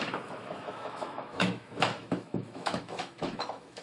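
A door being shut and locked: a clatter as it closes, then a string of sharp clicks and knocks from its latch and lock.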